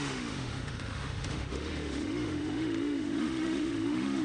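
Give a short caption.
GasGas 450 motocross bike's four-stroke single-cylinder race engine being ridden hard, its pitch sweeping up under throttle and dropping back over and over as it revs, shifts and shuts off.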